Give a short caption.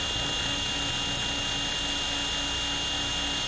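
Align T-Rex 700 radio-controlled helicopter spooling up.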